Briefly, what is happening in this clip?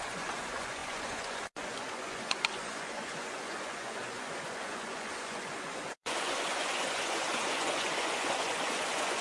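Steady rushing of a flowing stream, broken by four brief dropouts at the edits.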